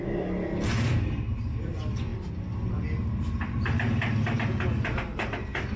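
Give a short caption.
Street noise.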